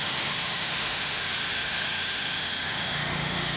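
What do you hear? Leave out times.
John Deere garden tractor engine running steadily.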